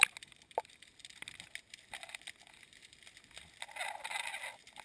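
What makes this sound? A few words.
underwater camera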